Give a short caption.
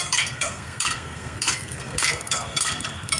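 Steel spoons and cups clinking and scraping at a dosa griddle, with batter frying.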